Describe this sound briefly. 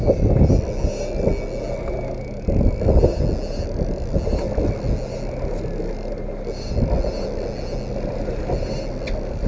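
Boat's outboard motor running with a steady low hum.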